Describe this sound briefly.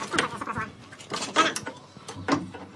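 Irregular metal clanks and sharp knocks as the steel tubes of a basketball hoop frame are handled and fitted together.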